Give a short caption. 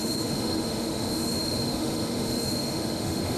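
CNC horizontal boring machine cutting the bore of a large steel wheel hub: a steady metallic whine of spindle and boring tool in the steel, made of several held tones.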